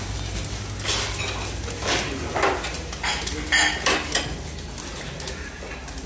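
Sharp metal clinks and scrapes of a long kebab knife and skewer against the cağ kebab spit as slices of meat are cut off, a handful of separate clicks, the loudest about two and a half seconds in, over a steady low hum.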